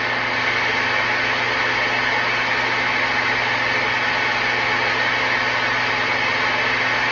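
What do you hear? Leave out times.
Tram Titan II CB base station's speaker putting out steady static hiss with a low, even hum under it, the receiver open between transmissions.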